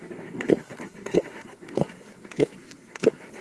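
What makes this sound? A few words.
catfish clonk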